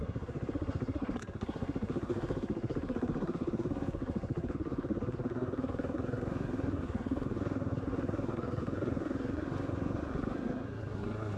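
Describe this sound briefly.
Husqvarna 701 Enduro's single-cylinder four-stroke engine running under way.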